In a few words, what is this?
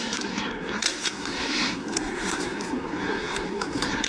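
tape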